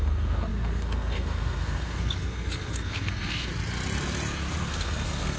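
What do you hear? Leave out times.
Steady low rumble of road traffic going by.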